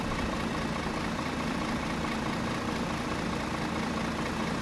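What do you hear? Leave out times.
A large vehicle's engine running steadily.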